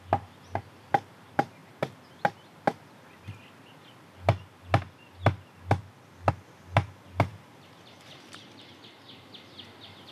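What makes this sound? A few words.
digging tool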